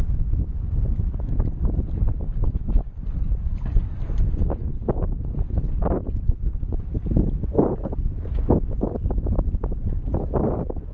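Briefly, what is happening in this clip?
Wind buffeting the microphone in a steady low rumble.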